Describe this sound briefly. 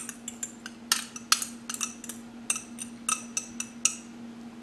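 A metal fork clinking and scraping against small glass bowls as minced garlic is knocked out into cream cheese: a string of irregular sharp clinks and taps.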